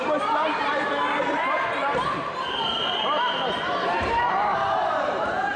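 Several voices shouting and talking over one another in a large, echoing sports hall, as coaches and spectators call out during a wrestling bout. About two and a half seconds in, a steady high tone sounds for just over a second.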